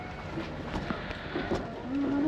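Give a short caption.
Dairy-beef cattle mooing and bawling several times.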